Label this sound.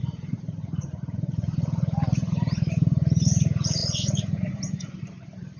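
monkey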